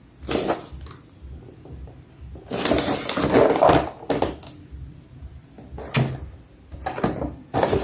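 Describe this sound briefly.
A cardboard pistol box being handled and opened, with irregular rustling, scraping and soft knocks of the cardboard and its packaging.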